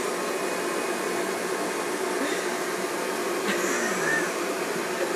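Stick vacuum cleaner running steadily on carpet, sucking up spilled baby powder. A brief voice sound rises and falls about three and a half seconds in.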